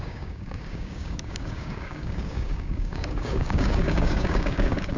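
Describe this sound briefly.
E-mountain bike riding through a muddy trail.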